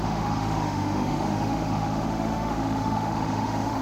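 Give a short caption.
Kubota 21 hp mini tractor's diesel engine running steadily under load while it pulls a rotavator through a flooded field for puddling.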